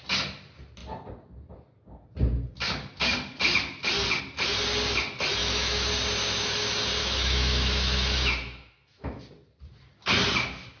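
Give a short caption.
Cordless drill boring into a door lock cylinder with a metal bit: a few short trigger pulses.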